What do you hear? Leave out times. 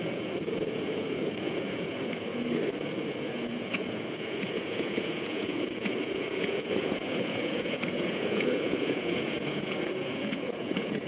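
H0-scale model train running along the track, heard from a camera riding on it: a steady motor-and-gear hum with rolling wheel rumble, broken by a few sharp clicks as the wheels cross rail joints and points.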